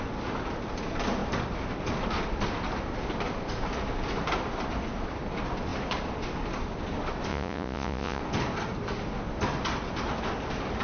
Escalator, Deak Ferenc Ter, Budapest - Escalator, Deak Ferenc Ter
The old escalators to the metro in Budapest are quite fast. The recording makes the escalator down to the minus one level audible, steps, voices.